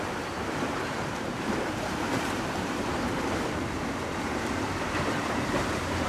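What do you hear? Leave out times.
Large sportfishing yacht running through rough water: a steady rush of waves and bow spray.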